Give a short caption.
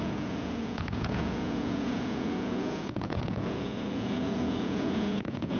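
Aerial firework shells bursting.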